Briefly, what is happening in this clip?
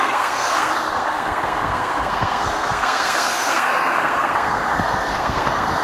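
Gas torch flame hissing steadily as lead body solder is heated on a car door bottom.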